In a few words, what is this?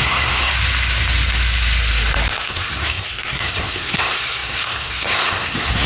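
footsteps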